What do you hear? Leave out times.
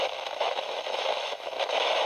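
Static hiss and crackle of an old tabletop radio being tuned between stations.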